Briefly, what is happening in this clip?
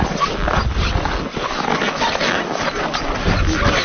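Ski boots crunching step by step up a bootpack in deep powder snow, with hard, rough breathing close to the microphone as the skier climbs.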